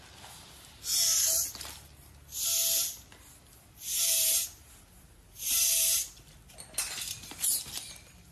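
Air being pumped into a patched bicycle inner tube: four hissing pump strokes about a second and a half apart, each ending in a short faint whistle, then a sharp click near the end. The tube is being inflated to check that the patch holds.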